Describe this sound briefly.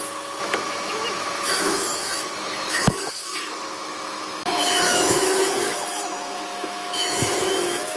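Table saw blade running with a steady whine and biting into old railway-sleeper wood: a series of short cuts.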